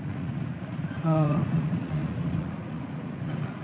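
A steady low hum of background noise, with a short hummed voice sound about a second in.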